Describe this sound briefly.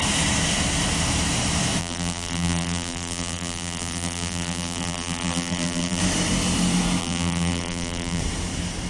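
Diesel multiple unit running into the station and passing beneath. Its underfloor engine rumbles with a thin whine and grows steadily louder as it comes closer.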